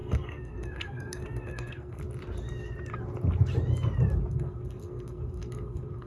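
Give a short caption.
Kitten chewing and lapping wet weaning food, with small wet clicks.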